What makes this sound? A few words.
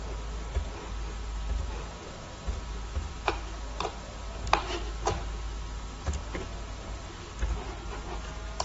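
mouse click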